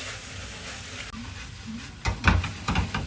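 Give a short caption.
Tomatoes and scrambled egg sizzling steadily in a frying pan on a gas stove while being stirred with a wooden spoon.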